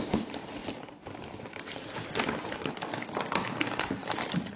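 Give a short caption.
A plastic postal mailer and the black packing material inside it being pulled and torn open by hand: a run of irregular crinkling and crackling.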